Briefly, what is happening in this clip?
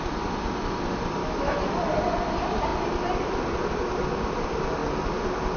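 Indistinct voices over a steady low rumble of room noise, with a few faint hum tones.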